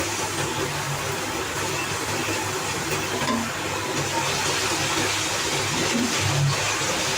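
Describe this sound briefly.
Puris deep-frying in hot oil: a steady sizzle of the oil, with a few light clicks of the wire frying spoon against the pan as they are pressed and turned.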